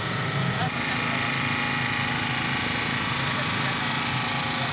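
A small engine running steadily, with a higher whine joining in about a second in.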